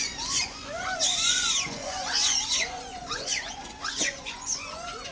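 A troop of macaques calling over one another: many short rising-and-falling chirps and coos mixed with shrill squeals, with a few sharp clicks near the end.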